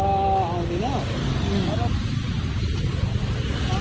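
Steady low rumble of riding through town traffic: vehicle engine and wind noise on the microphone. A voice is heard briefly in the first second.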